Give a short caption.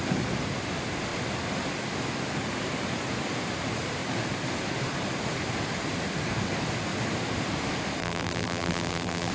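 A 72-metre waterfall, a steady rushing of falling water.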